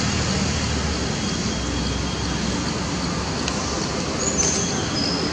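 Steady outdoor background noise with a low rumble, and a few faint high chirps about four seconds in.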